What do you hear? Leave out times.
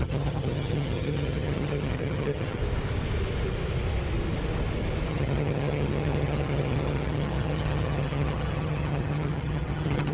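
Gasoline rental go-kart engine running at speed through the corners, its pitch easing down in places.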